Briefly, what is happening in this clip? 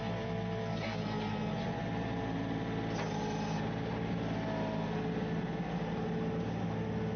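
Compact tractor's diesel engine running steadily while the three-point quick hitch picks up and lifts a box blade.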